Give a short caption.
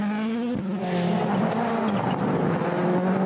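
Turbocharged four-cylinder WRC rally cars at full speed on a gravel stage, several passing one after another. Each engine note rises and drops again and again through gear changes, over tyre noise on loose gravel.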